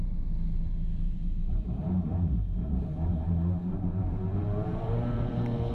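Yamaha two-stroke personal watercraft engines running at speed over choppy water, their pitch climbing as the throttle opens about four seconds in, with rushing water and spray.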